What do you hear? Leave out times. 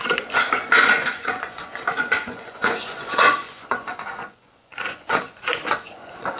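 Hand snips cutting sheet-metal window trim.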